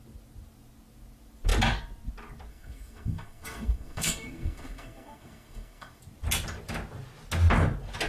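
A room door opening and closing as someone comes in: a few separate knocks and thumps, the loudest near the end.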